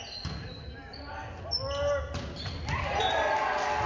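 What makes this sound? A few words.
volleyball game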